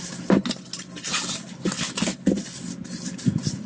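Plastic cling wrap crinkling and rustling as it is handled and pressed over a glass mixing bowl, in irregular crackles with a sharp tick about half a second in.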